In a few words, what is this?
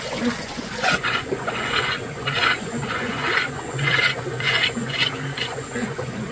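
trowel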